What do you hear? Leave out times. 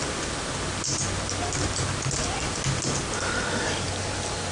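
Computer keyboard being typed on.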